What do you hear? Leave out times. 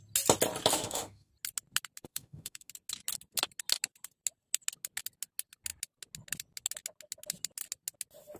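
Hobby nippers snipping plastic model-kit parts off their runners: a long irregular string of sharp plastic clicks and snaps.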